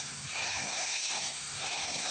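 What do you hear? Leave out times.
Automatic cup screen printing machine cycling: air hisses in an even, repeating rhythm, from its pneumatic cylinders exhausting with each stroke, over the continuous running of the mechanism.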